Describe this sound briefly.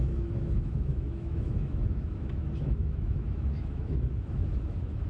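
Small mountain river flowing: a steady, deep wash of running water.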